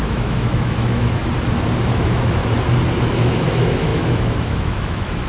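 Steady low rumble of traffic on the highway bridge overhead.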